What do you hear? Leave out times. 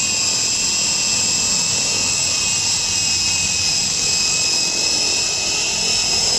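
Electric motor and spinning rotor blades of a Hummingbird fixed-pitch RC micro helicopter in flight, making a steady high-pitched whine. Its main rotor blades have been glue-repaired.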